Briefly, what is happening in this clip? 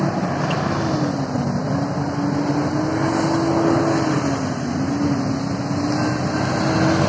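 A Union Pacific move of three diesel locomotives running through a grade crossing: a steady engine drone whose pitch wavers up and down, slowly growing louder.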